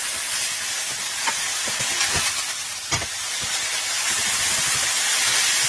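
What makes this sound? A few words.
frying pan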